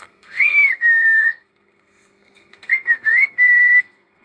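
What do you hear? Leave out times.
Clear high whistling.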